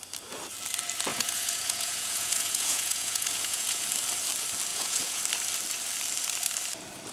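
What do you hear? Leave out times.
Meat sizzling in a cast-iron skillet over a wood fire, a steady hiss with fine crackle.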